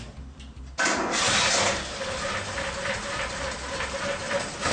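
1974 Mitsubishi Galant's engine starting about a second in and running with a steady whine from inside the engine, a 'hiru hiru' noise that the mechanic puts down to the cam chain.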